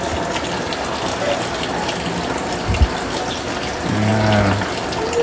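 Water pouring steadily from the inlet into the tub of a Panasonic 6.5 kg top-loading automatic washing machine as it fills to its set water level, with a single low thump about three seconds in.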